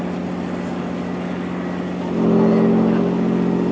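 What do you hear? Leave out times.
Fishing vessel Northwestern's diesel engine running with a steady low drone as the boat moves through the lock.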